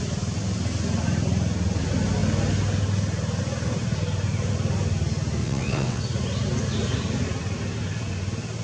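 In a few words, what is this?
vehicle engine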